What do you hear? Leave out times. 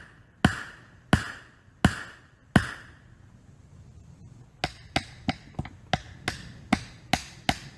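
Steel hand tool striking rock in a footing hole, hammering and chipping to break up a rock layer.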